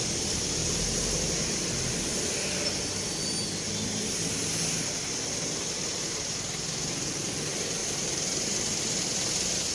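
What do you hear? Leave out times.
Motorcycle engine running on the move, with steady wind and road noise over the microphone.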